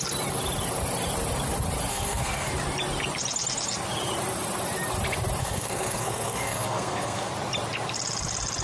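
Outdoor wetland ambience: short, high, rapidly pulsed trills from small wildlife come three times, at the start, about three and a half seconds in, and near the end, with a few faint chirps over a low rumble.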